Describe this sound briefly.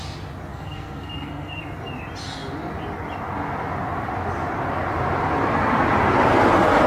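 A vehicle passing on a road beyond the garden.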